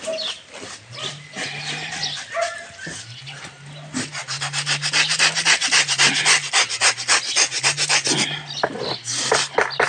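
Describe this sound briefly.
Knife blade scraping the singed, wetted skin of a slaughtered pig in many quick strokes.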